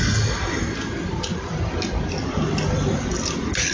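Metal spoon and fork clicking against a ceramic plate while scooping fried rice: a few faint taps, then one sharper clink near the end. A low hum fades out about half a second in.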